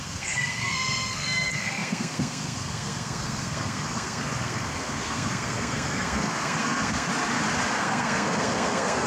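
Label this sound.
passing vehicle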